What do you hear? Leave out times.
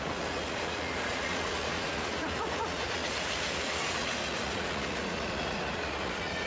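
Canadian Pacific freight train's double-stacked container cars rolling past: a steady, loud rumble and clatter of steel wheels on the rails, with faint high wheel squeals now and then.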